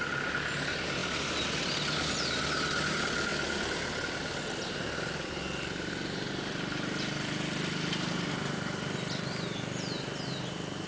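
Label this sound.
vehicle engine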